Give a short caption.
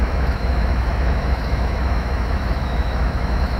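Low, steady rumble of distant diesel locomotives running light, slowly growing louder as they approach.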